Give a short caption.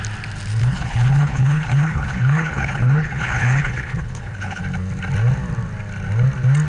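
Ski-Doo 800 snowmobile's two-stroke engine running while riding through snow, the revs rising and falling over and over.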